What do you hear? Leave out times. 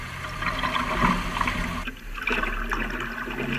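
Jeep Wrangler JK running through a muddy pond, its engine droning steadily while muddy water splashes and sloshes around the tyres.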